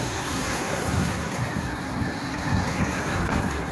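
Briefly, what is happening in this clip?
Road traffic passing along the street, with a few short low thuds on the microphone.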